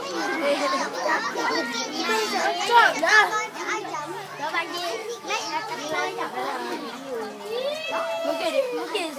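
Many children shouting and calling out at once, their voices overlapping throughout.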